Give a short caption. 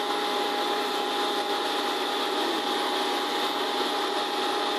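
Truck-mounted down-the-hole water well drilling rig drilling, driven by air from its compressor: a steady, loud mechanical noise with a constant whine over it.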